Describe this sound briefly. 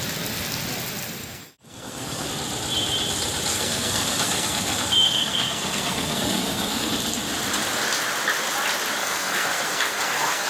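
Steady rain falling on a wet street and rooftops, an even hiss of drops on pavement and puddles.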